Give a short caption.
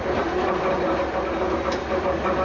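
Hankai Mo 161-type tram running, heard from on board: the steady whine and growl of its nose-suspended traction motors and gears, with wheel clicks over the rails.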